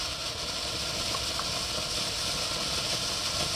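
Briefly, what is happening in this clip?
Consumer firework ground fountains.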